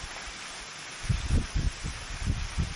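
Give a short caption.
Three-tiered waterfall about 72 m high, its falling water making a steady rushing hiss. Irregular low gusts of wind buffet the microphone throughout.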